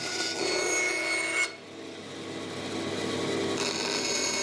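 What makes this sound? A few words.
bandsaw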